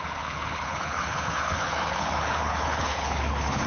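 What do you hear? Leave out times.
A vehicle passing by.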